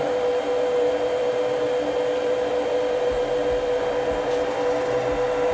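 Small cooling fan on top of a spindle inverter (variable frequency drive), just powered up, running with a steady whir and one steady tone. It is the loudest part of the system with the spindle idle.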